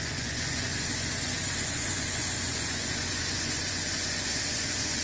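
Peterbilt triaxle dump truck's diesel engine running steadily while marble-sized limestone gravel pours off its raised bed through the tailgate in a continuous hissing rush.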